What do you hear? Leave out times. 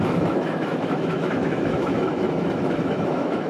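A long freight train of covered wagons rolls past, with a steady rumble and rattle of wagon wheels on the rails.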